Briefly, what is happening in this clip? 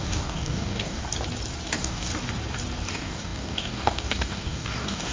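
Marinated chicken pieces sizzling and crackling steadily as they shallow-fry in hot oil in a non-stick kadai, with now and then a sharper click of a metal spatula turning them. The frying brings them to a golden-red colour.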